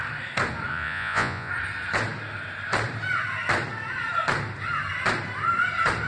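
Powwow big drum struck in a steady beat, a little over one beat a second, by several drummers, with high-pitched powwow singing that comes in strongly about halfway through.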